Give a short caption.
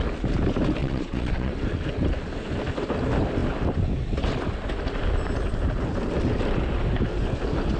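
Wind buffeting the action camera's microphone over the rumble of a mountain bike's tyres on a dirt and leaf-covered trail, with frequent small knocks and rattles from the bike over the bumps.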